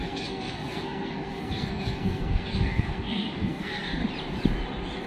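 Birds chirping again and again, with crows cawing now and then, over a steady low background rumble.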